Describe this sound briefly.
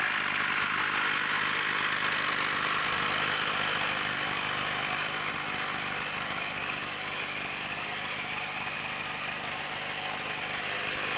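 Two-stroke chainsaw engine driving a homemade cable winch, running steadily.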